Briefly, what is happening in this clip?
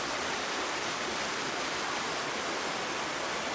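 Steady rush of running water from a small three-tier waterfall and its creek, running low on water.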